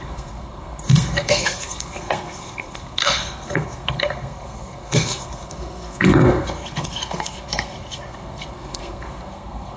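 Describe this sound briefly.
Hand tools on the connecting-rod cap nuts of a VW aircooled engine's crankshaft: a wrench working the nuts loose, with scattered sharp metallic clicks and clinks at uneven intervals.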